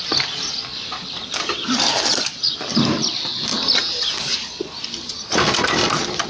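A gate's metal handle and latch being worked by hand, with scattered clicks and rattles and a louder clatter about five and a half seconds in.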